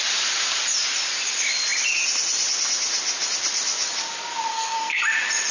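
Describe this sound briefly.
Small woodland songbirds calling: many short, high chips and thin trills from several birds.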